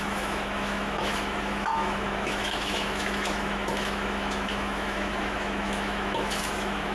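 Seasoned lobster pieces being tossed and mixed by hand in a stainless steel bowl: scattered soft clicks and taps against the metal, the loudest knock about one and a half seconds in. A steady low hum runs underneath.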